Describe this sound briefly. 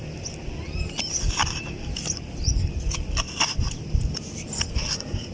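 Small hand trowel scraping and digging into dry, crumbly soil: irregular crunching scrapes and clicks.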